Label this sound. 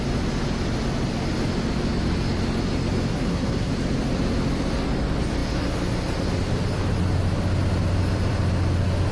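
engine room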